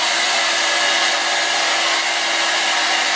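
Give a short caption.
Handheld hair dryer running with a loud, steady rush of air and a faint high whine over it.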